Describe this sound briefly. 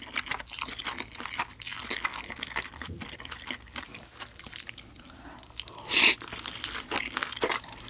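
A person eating spicy noodles close to the microphone: continuous wet chewing and mouth sounds.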